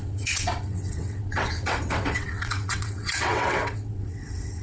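A paper picture card being slid into a small plastic toy TV: a few sharp plastic clicks and brief rustles, the loudest click about three seconds in.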